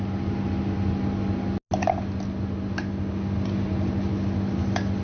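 Steady machine hum of shop appliances with a low droning tone, cutting out for an instant about two seconds in. A few light clinks of utensils or glassware come through, mostly in the last second or so.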